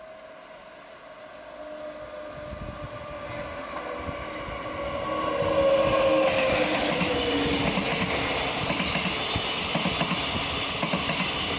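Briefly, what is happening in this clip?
Blue double-deck electric commuter train passing at speed: a falling tone as it comes by.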